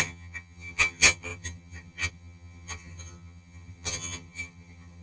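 A soft knock at the start, then a few scattered light clicks and taps as the satellite receiver's power-supply circuit board is handled and set back into its metal case.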